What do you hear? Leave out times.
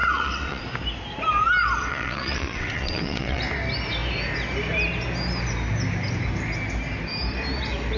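Several birds chirping and calling.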